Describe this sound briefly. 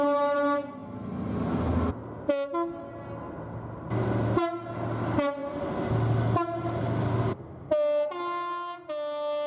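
Diesel freight locomotive's two-tone air horn sounded over and over, switching between a higher and a lower note.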